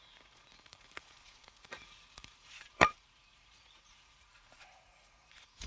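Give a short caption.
Steel spade being driven into soil while digging, with a few sharp strikes of the blade.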